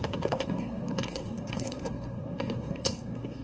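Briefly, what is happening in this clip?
Close-up eating sounds: chewing with wet mouth clicks, and food picked off a metal baking sheet.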